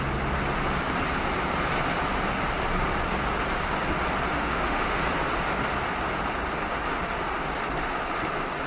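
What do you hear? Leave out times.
Steady hiss of heavy rain and tyres on a wet road as a car drives.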